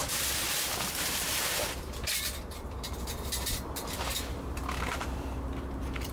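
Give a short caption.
Camp cookware and utensils clinking and knocking as they are handled.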